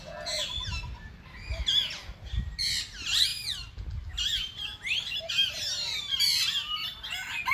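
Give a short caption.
A busy chorus of birds calling: many quick chirps and whistled notes that glide up and down, some short lower repeated notes among them.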